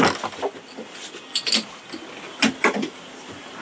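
A boat's cabin door being worked and latched against its freshly tightened strike plate: a sharp latch click at the start, followed by several lighter clicks and knocks, mostly in pairs about a second apart.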